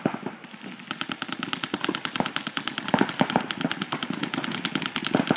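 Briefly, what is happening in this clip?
Paintball markers firing rapidly in a speedball game.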